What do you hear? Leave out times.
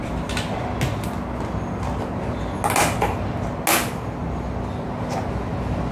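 A thin plastic food tub of set gelatin being handled on a hard countertop: a few light plastic clicks.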